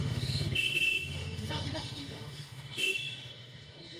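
Street traffic: a motor vehicle engine runs close by and fades away after about a second, with short horn toots about one second and three seconds in.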